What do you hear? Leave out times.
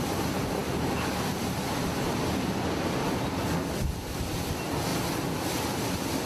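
Loud, steady storm noise at sea: wind and breaking waves around a fishing trawler in heavy seas, a continuous rumble with no let-up.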